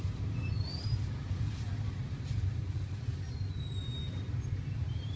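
Steady low rumble of street traffic, with a few faint, short high chirps now and then.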